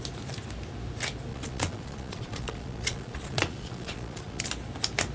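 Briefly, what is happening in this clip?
Trading cards being handled and sorted by hand: irregular light clicks and snaps as cards are flicked, tapped and laid down, over a low steady hum.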